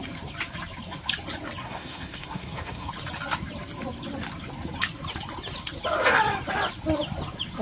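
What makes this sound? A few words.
rooster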